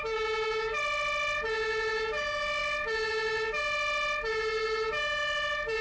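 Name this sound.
siren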